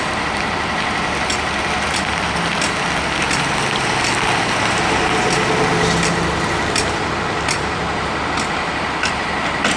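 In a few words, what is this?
hammer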